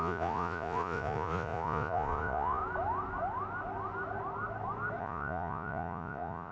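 Ambulance siren in a fast yelp, about three rising sweeps a second, over the noise of the vehicle driving past. It is loudest at first, fades as the ambulance moves away, and cuts off abruptly near the end.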